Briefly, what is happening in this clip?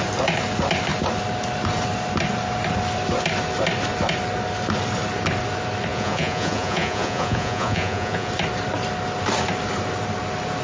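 Wooden spoon stirring a thick potato leaf stew in a large aluminium pot, knocking irregularly against the pot's sides and bottom, over a steady faint hum.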